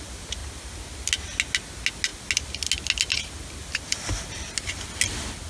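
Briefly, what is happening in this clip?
Small plastic clicks and handling of a Bluetooth FM transmitter car charger, over a faint low hum.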